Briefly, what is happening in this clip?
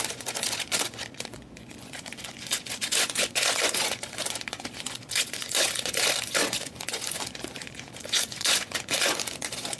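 Foil trading-card pack wrappers being torn open and crinkled in irregular short bursts.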